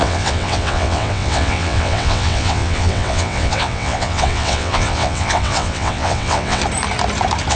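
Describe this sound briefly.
Horseshoes clip-clopping on the paved street as draught horses pull decorated carts past, a quick irregular run of hoof strikes, over the chatter of a crowd.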